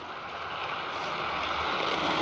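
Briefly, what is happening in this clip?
A garden-railway model of Percy the tank engine, pulling a wagon, running past close by.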